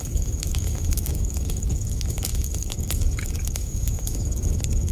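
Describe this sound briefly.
Soldering at a circuit board with a homemade battery-powered soldering iron: small scattered clicks and faint crackle over a steady low hum and a thin high whine.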